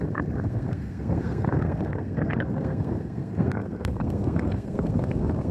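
Wind buffeting the microphone, a loud, steady low rumble, with scattered indistinct voices and short knocks over it.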